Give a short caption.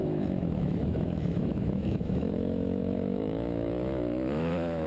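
Motocross bike engine, heard from a camera mounted on the bike, revving hard at race pace. The pitch climbs through each gear and drops off at the shifts and corners, over and over.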